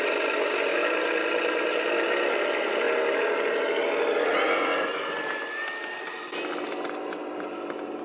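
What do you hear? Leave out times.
Engine-sound module in an electric-converted P-51 Mustang model, playing a simulated piston aircraft engine through a small onboard speaker over the E-flite 110 electric motor and propeller.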